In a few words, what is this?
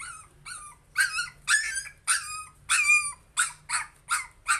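puppy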